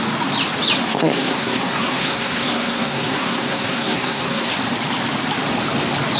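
Water trickling and splashing steadily in a fish pond's rock water feature, with a few faint bird chirps and a brief knock about half a second in.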